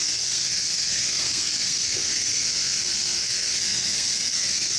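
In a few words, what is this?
monkey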